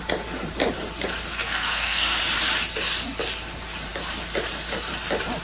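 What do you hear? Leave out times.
Upholstery steam-cleaning (hot water extraction) hand tool hissing as it is drawn over a fabric lounge cushion.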